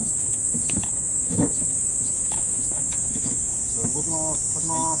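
Steady high-pitched insect chorus, with two dull knocks in the first two seconds.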